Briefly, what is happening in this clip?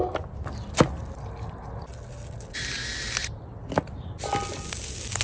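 Food-preparation sounds in quick succession.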